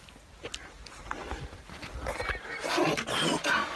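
Scattered light clicks and knocks from a phone being handled and moved about, then a short, louder burst of a person's voice about two to three seconds in.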